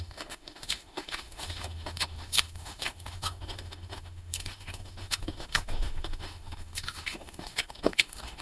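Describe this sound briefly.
Close-miked chewing and crunching of a mouthful of rice, spicy beef and raw vegetables, with many small wet clicks and crackles coming irregularly throughout.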